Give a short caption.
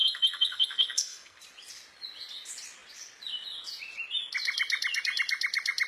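Common nightingale singing: a string of varied phrases, many built of fast repeated notes, separated by short pauses.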